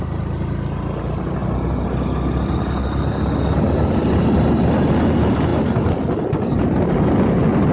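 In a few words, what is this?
motorcycle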